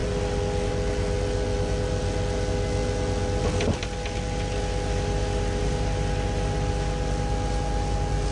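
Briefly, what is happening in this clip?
Concrete pump truck running while pumping: its engine and hydraulics make a steady mechanical noise with a constant whine.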